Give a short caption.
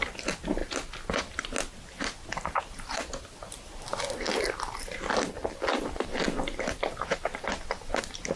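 Chewing and biting into fresh strawberries with chocolate whipped cream, full of quick sharp mouth clicks.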